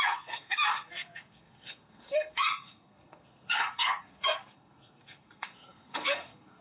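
Small dog barking in play: a dozen or so short, high yaps in irregular clusters, with brief pauses between them.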